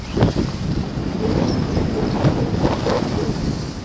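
Wind buffeting a body-worn camera's microphone during a downhill ski run, an uneven rushing noise, with the scrape of skis on snow.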